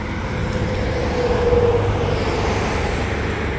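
A road vehicle driving past, a steady rush of traffic noise that swells a little through the middle and eases off.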